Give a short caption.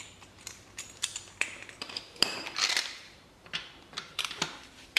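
Ratchet wrench clicking in quick runs as bolts are undone on an engine's drive-belt tensioner, with sharp metal clinks of tools and parts in between.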